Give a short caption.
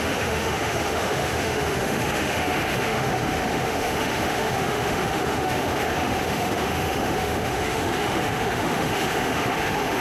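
Class 50 diesel locomotive 50015's English Electric 16-cylinder engine working under power as it hauls the train, heard from an open carriage window along with wheel-on-rail noise.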